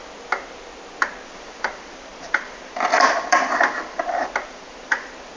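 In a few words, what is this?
wall clock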